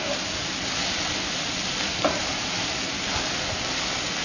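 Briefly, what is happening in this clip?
Sliced onions sizzling in hot oil in a nonstick pot, stirred with a wooden spatula that clicks and scrapes against the pan now and then.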